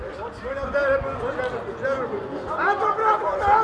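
Men's voices talking and calling out at moderate level, with no clear words.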